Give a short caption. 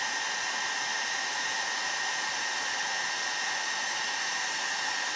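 Heat gun blowing steadily with a fan whine, heating the aluminium chainsaw crankcase around the main bearing bore so it expands to take the tight bearing.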